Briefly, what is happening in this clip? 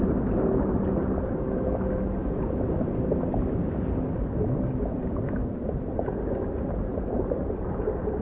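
Underwater ambience: a steady low rumbling wash of noise.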